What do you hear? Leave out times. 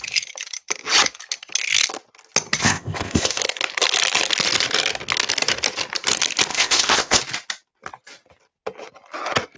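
A cardboard Panini Playoff football card hanger box being torn open and the clear plastic wrap ripped and crinkled off the stack of cards inside. It comes as several long stretches of tearing and crinkling, with short breaks between them.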